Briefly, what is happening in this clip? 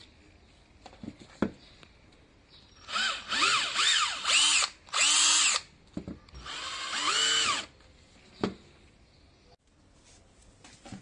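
Parkside 12V cordless drill run in about five short trigger pulls, its motor whirring up and falling back in pitch each time. Sharp plastic clicks and knocks of batteries being handled and snapped into the tools come before and after the runs.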